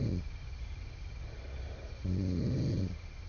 Recorded with a Marantz PMD661 and a pair of DPA 4060s.